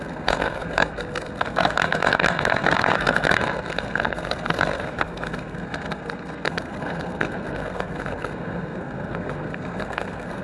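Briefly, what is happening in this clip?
Bicycle rolling over a gravel path, recorded by a camera on the bike's mount: steady tyre and rattle noise with scattered sharp knocks from bumps.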